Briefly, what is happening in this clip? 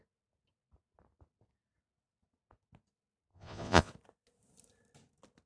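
Water splashing in a shallow plastic tub holding a soragoi koi.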